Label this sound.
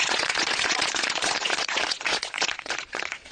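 applause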